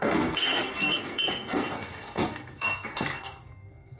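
Light clinking: a string of irregular sharp strikes, each with a short ringing tone, dying away near the end.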